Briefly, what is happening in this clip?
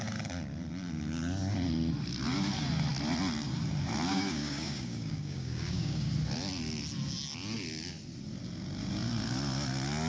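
Several motocross dirt bikes racing past on a dirt track, their engines revving up and down through throttle and gear changes.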